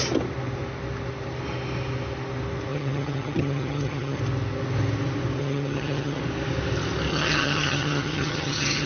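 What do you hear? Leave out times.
Steady machine hum.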